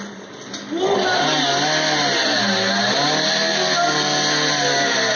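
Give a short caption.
Chainsaw running and cutting into a hot tub, its engine pitch rising and falling in waves.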